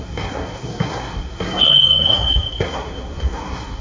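Footsteps walking on a wooden floor, with a single high squeak lasting about a second a little before the middle.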